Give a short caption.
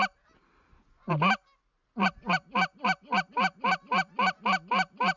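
Hand-blown Canada goose call giving a long honk.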